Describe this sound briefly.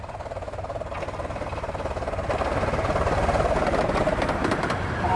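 A 15-inch gauge miniature steam train approaching and passing at speed.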